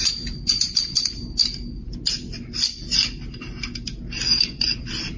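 A 1911 pistol's steel barrel and slide being handled during field stripping: about a dozen light, irregular metallic clicks and scrapes, each with a bright ring.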